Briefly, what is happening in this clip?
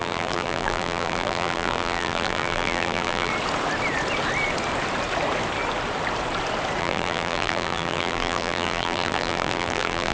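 Mountain stream running steadily, a continuous rush of water, with a few faint bird chirps now and then.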